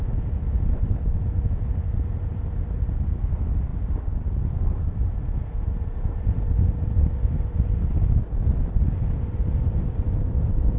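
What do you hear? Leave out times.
Wind noise on the microphone over the steady hum of a Kawasaki Z900RS inline-four engine at a constant cruising speed.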